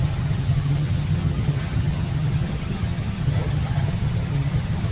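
Outdoor ambience: a steady high-pitched insect drone over a low, unsteady rumble.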